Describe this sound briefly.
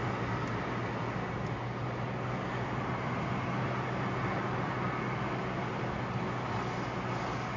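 A car driving, heard from inside the cabin: a steady engine hum under road and tyre noise.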